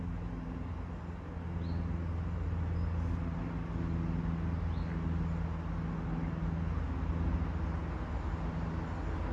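Steady low engine-like drone, with a few faint short high chirps over it.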